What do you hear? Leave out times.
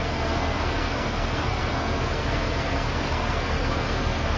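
Heavy machinery engine, most likely the mobile crane's diesel, running steadily with a low rumble while it lifts a load.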